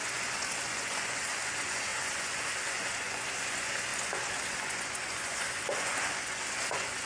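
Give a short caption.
Shrimp sizzling in a reducing coconut-water and honey sauce in a nonstick frying pan, with a wooden spatula knocking and scraping against the pan as they are stirred.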